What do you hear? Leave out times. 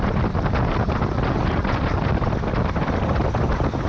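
Wind buffeting the camera microphone as an Alumacraft fishing boat runs fast across the lake: a steady heavy rush with rapid, dense thuds, the boat's running noise under it.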